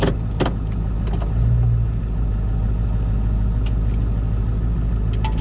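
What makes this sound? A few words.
truck engine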